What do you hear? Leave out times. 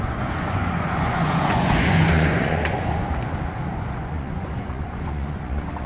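Street traffic rumble with a car passing close by.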